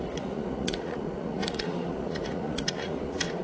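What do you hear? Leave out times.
A metal pick tool clicking and ticking against a switch button's rubber ring and nut set in a plastic fairing panel.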